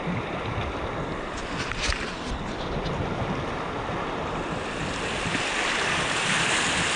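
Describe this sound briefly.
Rushing river rapids splashing around a kayak, with wind buffeting the microphone.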